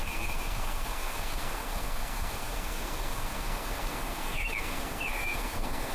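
Steady low rumble of wind on the microphone, with a small bird giving short chirps once near the start and twice about five seconds in.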